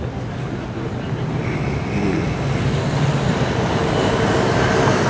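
Urban street traffic noise, growing steadily louder.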